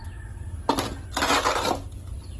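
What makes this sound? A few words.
soil and trowel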